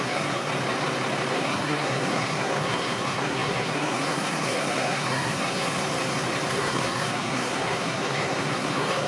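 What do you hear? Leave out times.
Aerial ladder truck's engine idling steadily as a constant hum.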